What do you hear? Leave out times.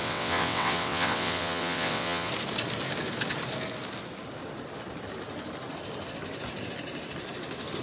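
16mm-scale model train running past on metal track, its wheels clicking rapidly over the rail joints.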